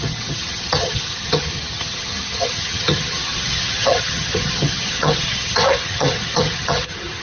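Metal spoon stirring and scraping food around a frying pan over a steady sizzle of frying, with about ten sharp clinks against the pan that come closer together in the second half.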